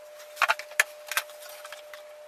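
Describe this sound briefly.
Scattered clicks, knocks and rubbing of hands-on installation work with a cordless drill and cabinet fittings.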